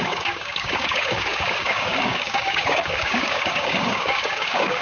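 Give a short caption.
Steady rush of water running through a mesh-net fish trap.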